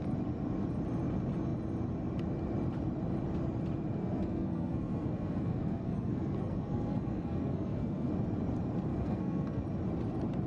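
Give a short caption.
Steady cabin noise inside an Airbus A330-200 on final approach: engine and airflow noise with a low hum.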